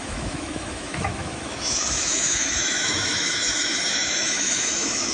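Compressed air hissing from the automatic tool changer of a disc-type CNC router, the pneumatic spindle blowing air during a tool change. A short click comes about a second in, then a steady hiss of about three and a half seconds that starts and cuts off sharply, over the low hum of the machine.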